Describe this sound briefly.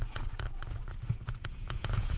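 Santa Cruz Nomad full-suspension mountain bike descending a rough dirt singletrack: tyres rolling over dirt and loose stones, with constant irregular rattling and clicking from the bike over a steady low rumble of wind on the microphone.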